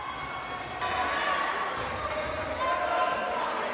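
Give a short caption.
Volleyball rallies in a large gymnasium: the ball being bounced and struck, sneakers squeaking on the hardwood court, and players' and spectators' voices echoing in the hall.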